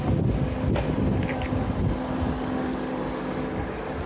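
Wind gusting on a phone microphone, with low rumbling buffets in the first couple of seconds, then settling to a low steady hum.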